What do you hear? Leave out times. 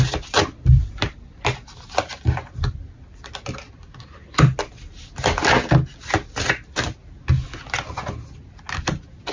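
A deck of oracle cards being shuffled in the hands, in three runs of quick clicks with single clicks between, as cards are drawn from it and laid down.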